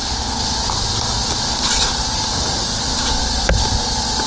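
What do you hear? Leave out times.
Steady mechanical hum, with scattered clicks and knocks as plastic floor-drain parts are handled by gloved hands.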